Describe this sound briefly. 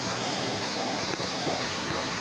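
River water rushing steadily over a concrete weir spillway.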